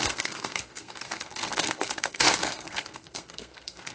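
Foil-lined snack-noodle bag crinkling as it is handled and cut open with scissors: irregular crackles, with a louder rustle about two and a half seconds in.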